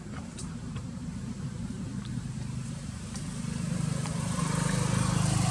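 A motor vehicle's engine running steadily as a low hum, getting louder over the last couple of seconds, with a few faint ticks early on.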